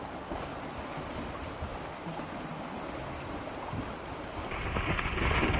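Steady wash of shallow water over the tidal flats, then from about three-quarters through a louder splashing rush as a brown bear plunges through the water chasing salmon.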